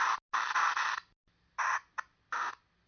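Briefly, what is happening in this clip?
A radio sweeping through stations.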